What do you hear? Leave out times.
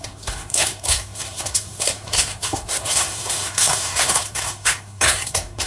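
Wooden spoon scraping and pressing a sticky oat, grated carrot and cheese mixture into a parchment-lined glass baking dish, making irregular scrapes and soft taps.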